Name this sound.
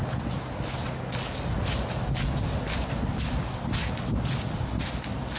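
wind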